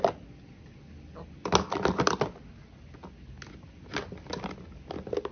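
Plastic cosmetic jars and packaging being handled and moved about, with clicks and rustling in a few short bursts.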